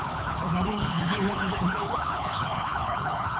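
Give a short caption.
Emergency vehicle siren in a fast yelp.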